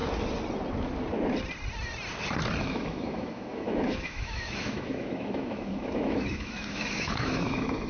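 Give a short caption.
Santa Cruz enduro mountain bike riding down a dirt trail.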